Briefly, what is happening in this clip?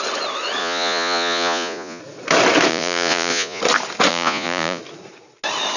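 1/8-scale RC crawler truck's 550-size electric motor and gear drive whining, rising and falling in pitch with the throttle, while its tyres scrape and scrabble over rock. Several loud scraping stretches stand out, and the sound cuts off abruptly a couple of times.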